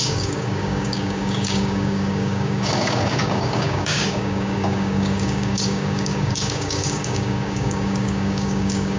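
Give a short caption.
Hard-boiled eggs being peeled over a stainless steel bowl of water: scattered small clicks and crackles of shell breaking off.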